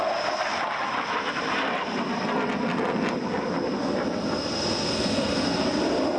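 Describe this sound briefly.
Jet engine noise from a MiG-29 fighter's twin RD-33 turbofans in a display flight: a loud, continuous rush with a steady high whine on top.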